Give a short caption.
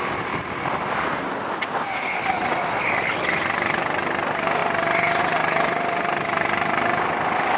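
Rental go-kart engine heard from the driver's helmet over about a lap.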